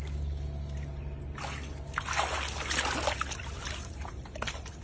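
Pool water sloshing and splashing around an alligator as it takes a piece of chicken at the surface and shifts in the water, loudest about two to three seconds in, over a steady low hum.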